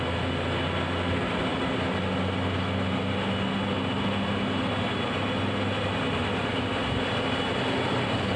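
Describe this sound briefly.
Road traffic.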